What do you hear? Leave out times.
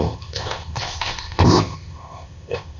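Crinkling of a plastic bagged-salad pouch being handled, with chewing and small fork clicks, over a steady low hum.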